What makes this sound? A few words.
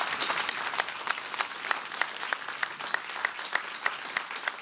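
applause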